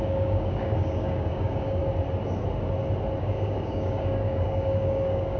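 Steady roar of an indoor skydiving wind tunnel's fans and rushing airflow, heard through the flight chamber's glass wall, with a steady hum running through it.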